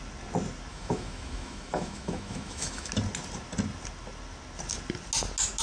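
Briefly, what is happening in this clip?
Irregular sharp snaps and crackles, about a dozen.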